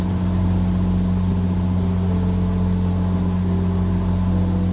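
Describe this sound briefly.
Boat engine running at steady cruising speed, a constant low drone, with the hiss of rushing water and wind as the boat makes way.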